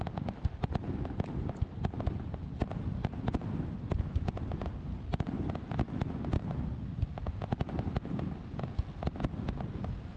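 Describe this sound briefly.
Aerial fireworks display.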